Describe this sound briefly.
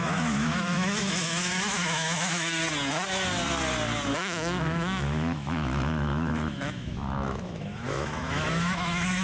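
Motocross bike engine revving hard and backing off over and over as it is ridden round a dirt track, the pitch climbing and dropping with each burst of throttle and gear change.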